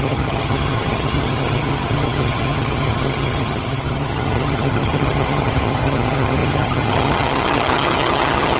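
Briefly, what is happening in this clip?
Paccar MX13 six-cylinder diesel in a Kenworth T660 idling steadily, heard from inside the cab, as the engine warms up to purge air from a freshly refilled cooling system.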